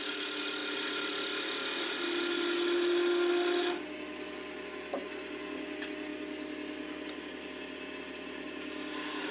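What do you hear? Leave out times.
Wood lathe spinning a slender plum-wood blank while a hand-held turning chisel cuts it: a steady hissing, scraping shaving noise.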